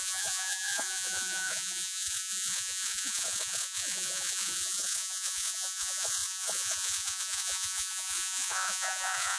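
Spice paste and pieces of grilled python sizzling in a wok as the meat is tipped in, a steady frying hiss. A rooster crows twice, once just after the start and again near the end.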